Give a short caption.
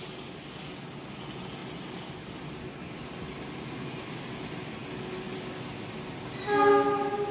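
Diesel-electric CC 206 locomotive hauling a container freight train through the station, a steady running rumble of engine and train.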